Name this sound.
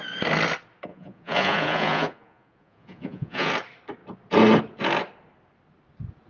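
power tool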